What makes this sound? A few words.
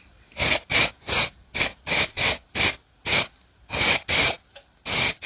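rotary tool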